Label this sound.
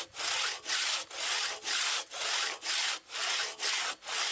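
hand saw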